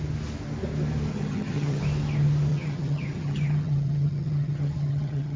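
A motor engine running with a steady low hum that shifts slightly in pitch, and four quick falling bird chirps about halfway through.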